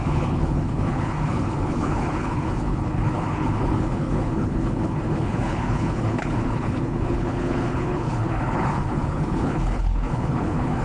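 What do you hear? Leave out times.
A car's engine and tyre noise heard from inside the cabin while driving along a winding road.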